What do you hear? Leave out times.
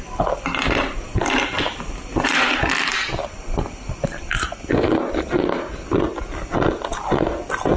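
Close-miked crunching and chewing of colored ice.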